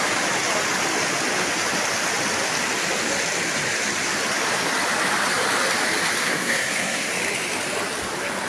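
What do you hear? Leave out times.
Water running down a waterfall of many thin streams over moss-covered rock terraces.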